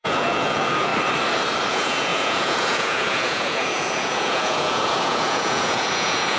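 Boeing 757 freighter's twin jet engines at taxi power, a steady rushing roar with a thin high whine on top. It starts after a brief gap right at the beginning.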